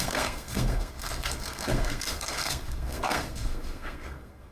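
Plastic shrink wrap on a trading-card box crinkling and crackling as the box is unwrapped and opened, with a few sharper crackles; it dies away about four seconds in.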